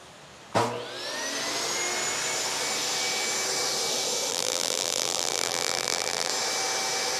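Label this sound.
table saw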